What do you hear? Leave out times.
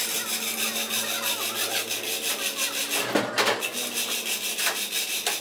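A few sharp metal knocks.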